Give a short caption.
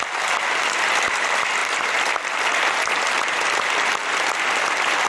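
Large concert audience applauding: dense, steady clapping from many hands.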